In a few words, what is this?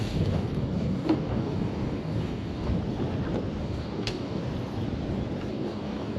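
wind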